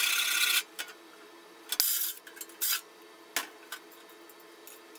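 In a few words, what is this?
angle grinder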